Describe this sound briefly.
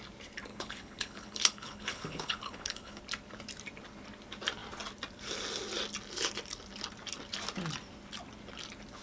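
Close-miked eating of fried chicken: crisp bites and crunching, wet chewing and lip smacks, many short sharp sounds one after another.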